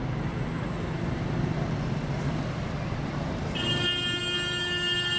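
City street traffic: a steady hum of passing cars and their tyres. About three and a half seconds in, a car horn sounds and is held for nearly two seconds.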